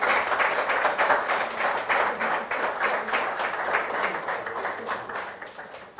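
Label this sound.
applause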